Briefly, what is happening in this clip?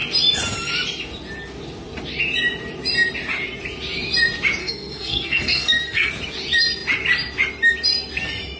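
Small songbirds kept in an aviary chirping and twittering, many short calls overlapping in quick succession, over a steady low hum.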